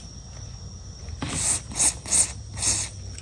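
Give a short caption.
Aerosol cleaner spraying in short hissing spurts into the camshaft sensor housing to wash out leaked oil: a run of about six quick spurts.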